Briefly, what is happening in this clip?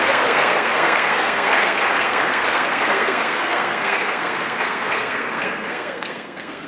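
A concert audience applauding, joined by the choir.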